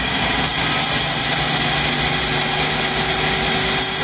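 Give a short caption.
Ninja 1500-watt food processor's motor running at high speed, its blade grinding raw cassava chunks in a little water to a pulp.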